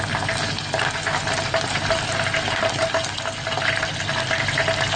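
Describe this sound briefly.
Cicadas deep-frying in a pot of oil.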